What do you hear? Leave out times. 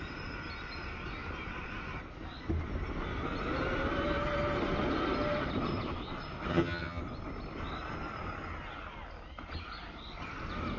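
Traxxas Summit RC truck's electric motor and gear train whining, the pitch rising and falling as it drives off-road, with a few sharp knocks.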